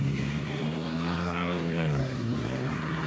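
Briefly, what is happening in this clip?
Several small pit bike engines buzzing as the bikes race.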